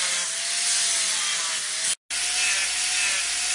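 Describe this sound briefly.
Angle grinder with a grinding disc running under load against steel, a steady whine whose pitch wavers as the pressure changes, broken by three short silences.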